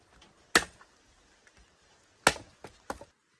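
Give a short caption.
Wood being chopped into kindling with a hand-held blade: a string of sharp, single chops, four of them loud, with a couple of lighter ones after the last.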